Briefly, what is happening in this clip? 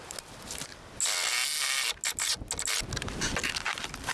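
Cordless drill/driver running in short bursts, driving screws through the upright into the log wall.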